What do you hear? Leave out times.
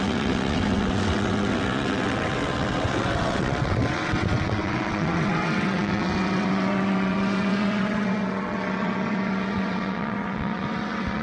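Powered paraglider engine and propeller running steadily.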